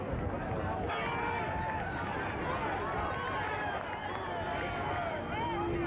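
Spectators at an outdoor football game talking over one another, several voices overlapping into a general chatter.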